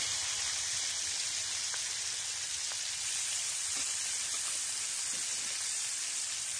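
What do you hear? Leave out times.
Hot oil sizzling in a kadai as marinated chicken pieces fry with whole spices.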